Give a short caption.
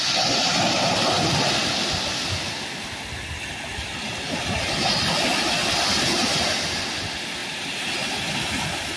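Small freshwater waves from Lake Huron breaking and washing up a sandy beach.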